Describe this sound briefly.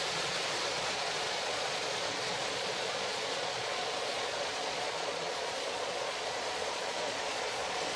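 3-rail O-gauge model passenger train with silver streamlined cars rolling along the track: a steady rush of wheels on rails.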